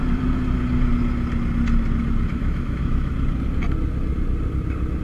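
Sport bike riding along, heard from an onboard camera: a steady engine note that fades out about halfway through, over heavy wind rumble on the microphone.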